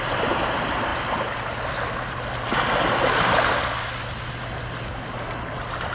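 Small waves lapping and washing up onto a sandy beach. A larger wash about two and a half seconds in is the loudest part.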